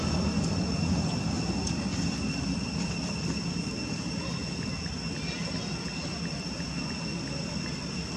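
Steady low outdoor rumble with a steady high-pitched insect drone over it.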